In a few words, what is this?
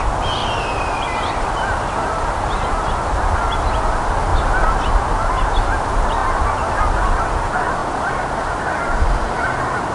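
geese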